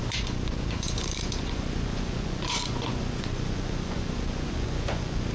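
Hand ratchet clicking in a few short, separate bursts, with a brief scrape of metal on metal, as the 3/8 bolts holding a small engine's engine brake are snugged down.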